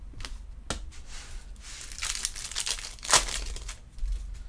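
Plastic wrapper of a 2020 Topps Pro Debut baseball card pack being torn open and crinkled: a couple of sharp crackles, then a stretch of continuous crinkling that is loudest about three seconds in and dies away near the end.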